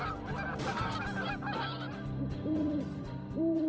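A flock of geese honking, many calls overlapping, with two louder, lower honks near the end before the sound fades.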